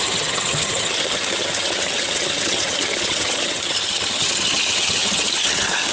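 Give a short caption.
Cooking sounds from a clay pot of boiled chicken: a steady sizzling hiss.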